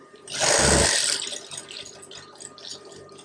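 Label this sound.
sewing machine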